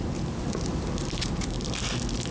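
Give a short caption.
Soft, wet squishes of mashed avocado being scooped with a wooden spoon and spread onto a crispy hash brown, with scattered short crackles from the hash brown as it is handled.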